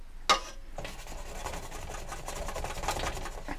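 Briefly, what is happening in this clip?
Buttermilk-soaked chicken being dredged by hand in a steel bowl of flour, a dry rubbing and rasping sound.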